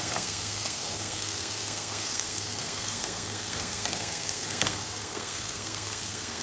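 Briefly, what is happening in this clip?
Prawns in onion masala sizzling in a metal pot as they are stirred with a spatula.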